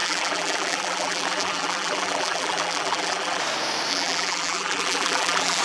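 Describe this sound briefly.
Silage blower running while a forage wagon unloads chopped corn silage into its hopper: a steady machine hum under a dense hiss of silage pouring and being blown.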